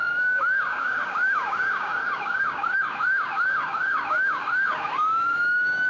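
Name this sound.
police siren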